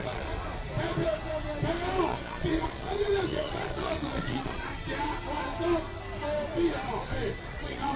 褒忠鄉龍岩村, Yunlin County - at the corner of the road
Matsu Pilgrimage Procession, People are invited to take free food, At the corner of the road